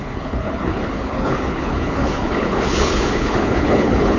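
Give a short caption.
NYC subway R62A train on the 1 line pulling out of the station.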